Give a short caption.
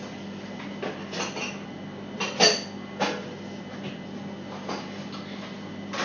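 China cups and saucers being handled, clinking and knocking.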